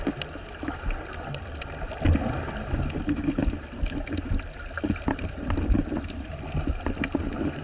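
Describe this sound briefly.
Muffled water sloshing and gurgling heard through an underwater camera's housing, with frequent small knocks and clicks.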